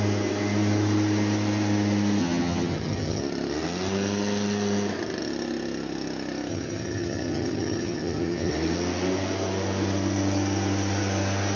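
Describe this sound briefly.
Two-stroke engine of a backpack motorized mist blower running at high speed while blowing disinfectant mist. Its engine speed drops and climbs back up again a few times.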